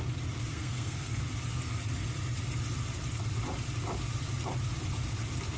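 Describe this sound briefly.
Scallops coated in oil sizzling in a hot nonstick frying pan.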